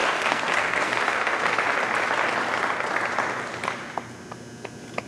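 Audience applauding, dense clapping for about four seconds that then dies away to a few scattered claps.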